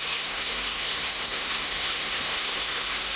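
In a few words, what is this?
frying food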